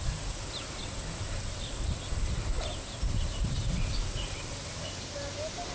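Open-air rural ambience: scattered short bird chirps over a steady thin high insect tone, with low rumbling gusts of wind on the microphone, strongest in the middle.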